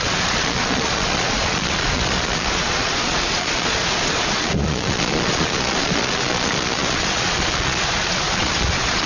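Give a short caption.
Thunderstorm.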